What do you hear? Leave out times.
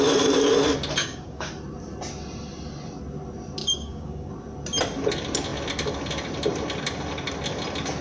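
SIEG SC4 mini lathe working through thread-cutting passes on a brass rod.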